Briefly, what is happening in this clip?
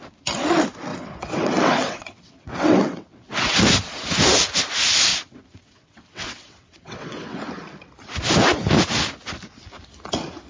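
Hot Wheels die-cast toy cars pushed by hand across a fabric play mat: several irregular scraping, rubbing runs of the small wheels and bodies on the rug.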